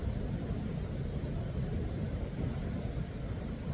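Steady, low rumble of ocean surf breaking on a rocky shore.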